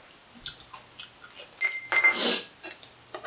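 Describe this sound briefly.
Blue crab shell cracking and snapping as it is pulled apart by hand, mixed with wet chewing close to the microphone. The sounds come in short, uneven crackles and clicks.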